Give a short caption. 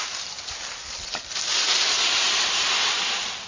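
Dry autumn leaves crunching and rustling as a small dog leaps into and digs through a leaf pile, in four loud bursts with quieter gaps between.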